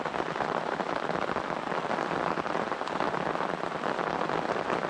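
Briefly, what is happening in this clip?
Heavy rain lashing down steadily, a dense, even hiss, with the drops hitting the microphone of a waterproof GoPro.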